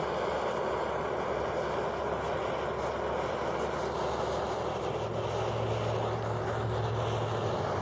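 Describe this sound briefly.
Handheld gas torch flame running with a steady hiss, held on a burning polymer pistol magazine.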